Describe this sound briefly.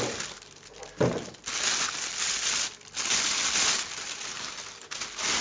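Clear plastic bag crinkling and rustling as it is handled, with cardboard box flaps being moved, in spells with brief pauses.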